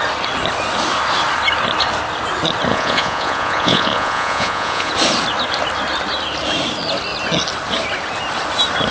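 Nursing sow and her two-week-old piglets grunting and squeaking at the teats: short, irregular grunts and squeaks over a steady hiss.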